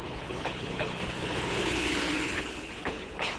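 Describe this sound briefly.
Norfolk & Western 611, a class J 4-8-4 steam locomotive, going by with its excursion train.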